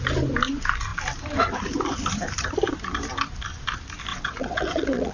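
Domestic pigeons pecking seeds off concrete, a continual patter of small sharp clicks, while some of them coo low several times, the longest coo near the end.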